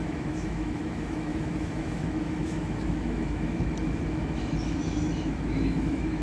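Moscow Metro train heard from inside the car: a steady hum and rumble with a constant droning tone.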